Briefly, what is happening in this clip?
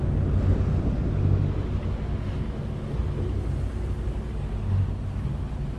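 Wind buffeting the microphone and water rushing along the hull of a sailing yacht under way, with a low steady rumble beneath.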